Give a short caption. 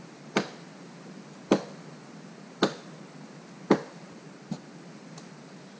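Dry wooden poles and branches knocking and cracking as an old branch shelter is pulled apart.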